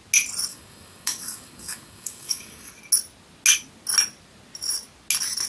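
Metal teaspoon clinking and scraping against a small glass dish while rusty nails are scooped out, a series of about a dozen irregular, sharp clinks.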